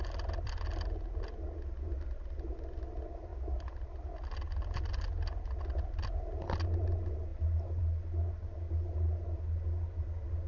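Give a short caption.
Jet ski engine running steadily under a heavy low rumble, with a few sharp knocks.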